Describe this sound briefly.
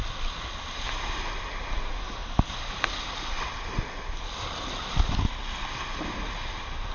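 Small waves washing up on a sandy beach, with wind buffeting the microphone as a low rumble. A few short knocks scattered through.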